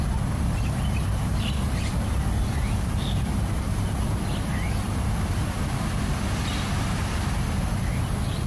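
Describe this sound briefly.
Outdoor ambience of a steady low rumble, with scattered short, faint bird chirps and a thin constant high whine.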